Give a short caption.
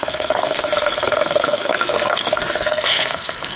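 Steady sound of running water, like a tap or pipe left flowing.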